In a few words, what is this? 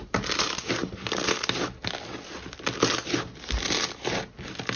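slime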